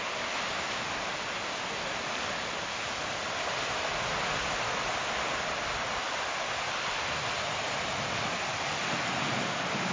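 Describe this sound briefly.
Giant Geyser in full eruption: a steady, unbroken rush of its water column jetting and the spray falling back.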